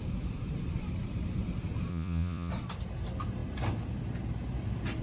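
Airbus A380 cabin noise while taxiing after landing: a steady low rumble from the engines and rolling gear, with a few light clicks in the second half.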